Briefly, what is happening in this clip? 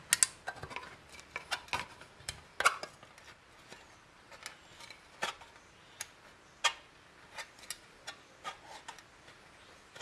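Tin snips cutting into a thin steel can, with irregular sharp snips and clicks in clusters and short pauses between cuts.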